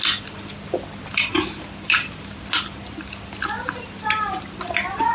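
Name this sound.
eating crunch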